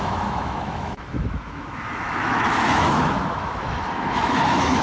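Road traffic: cars passing close by on a main road, their tyre and engine noise swelling up and fading twice, loudest about three seconds in and again near five seconds.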